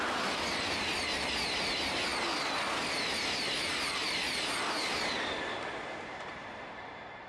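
TGV Réseau high-speed trainset passing at speed: a loud rush of wheels on rail and air that holds steady for about five seconds, then fades away as the tail goes by.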